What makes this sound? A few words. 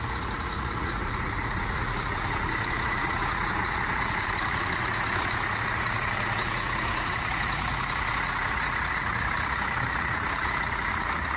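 truck engine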